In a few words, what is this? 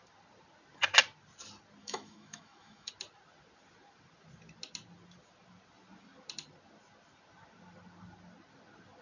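laptop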